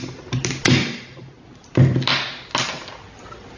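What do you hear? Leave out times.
A walnut shell being cracked in the grip of multi-function kitchen scissors. About a dozen sharp cracks and crunches, several in quick pairs.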